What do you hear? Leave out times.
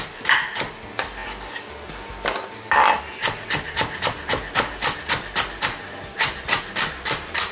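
Chef's knife slicing carrots on a wooden chopping board.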